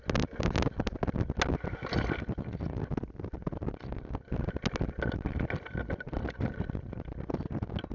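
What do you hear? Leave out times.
Rough ride along an overgrown dirt trail: the camera mount jolts and rattles with many sharp knocks over a steady low rumble.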